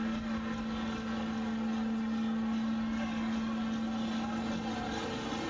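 Theme-park thrill ride's drive machinery running, a steady hum at one unchanging pitch.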